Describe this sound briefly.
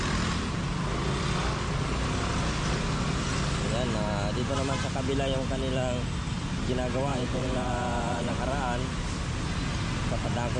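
Steady low rumble of wind and road noise on a handlebar-mounted camera while a Yamaha scooter rides slowly through dense traffic, with cars and trucks around it. A voice talks briefly a few times over the noise.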